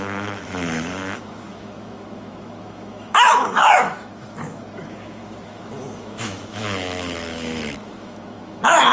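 A dog growling and barking: low, wavering growls with two short, loud barks about three and a half seconds in and another loud one near the end.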